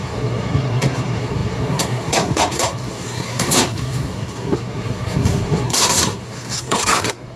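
Sharp metallic knocks and a short rattle from sheet-metal HVAC ductwork being handled and stepped on, a cluster about two seconds in, another near the middle and a longer clatter past halfway, over a steady low hum.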